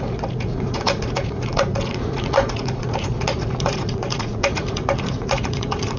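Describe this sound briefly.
A screwdriver driving small Phillips screws that fix a tonearm to a turntable's arm plate.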